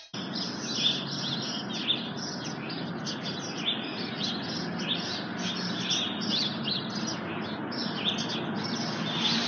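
Birds chirping outdoors: many short, high chirps and tweets, one after another, over a steady background noise.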